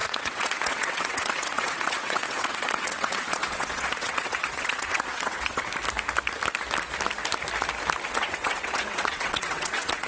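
Audience applauding: a dense, steady clatter of many hands clapping that cuts off suddenly near the end.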